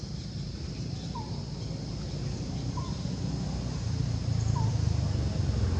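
A motor vehicle's engine running, growing steadily louder as it approaches. Three short high chirps, evenly spaced about a second and a half apart.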